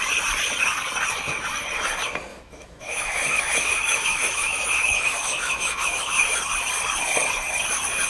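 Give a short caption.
A 2004 Subaru WRX brake pad being rubbed face-down in circles on a concrete floor: a steady, gritty scraping with a high, squeal-like edge as the concrete sands the glazed layer of built-up brake dust off the friction surface.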